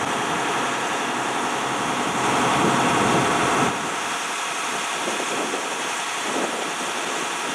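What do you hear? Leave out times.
Diesel engines of parked fire apparatus idling, a loud, steady drone.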